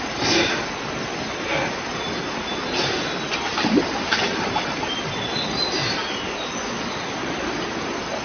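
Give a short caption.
Insects calling in a steady, faint, high-pitched drone that does not let up.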